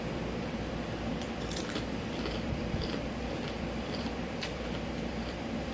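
Close-up chewing of a crunchy tortilla chip with salsa: a series of sharp, irregular crunches over a steady low room hum.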